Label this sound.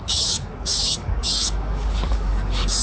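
spray can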